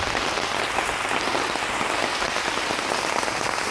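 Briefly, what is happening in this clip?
Rain pattering steadily on a tarp overhead: a constant hiss thick with sharp drop ticks.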